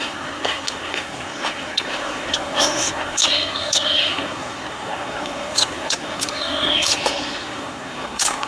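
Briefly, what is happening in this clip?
Close-up eating sounds: chewing fried frog meat, with many short sharp clicks and smacks at an uneven pace. A faint steady buzzing hum runs underneath.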